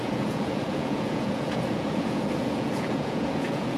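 Steady running noise of a GO Transit commuter train heard from inside a passenger coach: an even rumble of wheels on track, with a couple of faint ticks.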